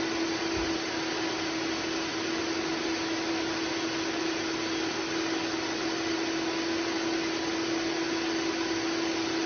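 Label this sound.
blender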